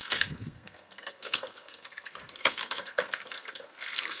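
Irregular clicks and clacks of a die-cast metal and plastic Soul of Chogokin Titanus collectible figure being handled, its parts knocking and snapping into place, with several sharper knocks spread through.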